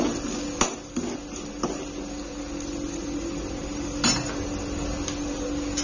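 Perforated metal spatula stirring and scraping in an aluminium kadhai, with a few sharp metal-on-metal clinks spread through, the loudest about three and a half seconds in. A steady low hum runs underneath.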